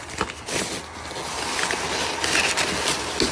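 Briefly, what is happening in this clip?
Packing being handled: foam packing peanuts and cardboard rustling as hands dig through a shipping box.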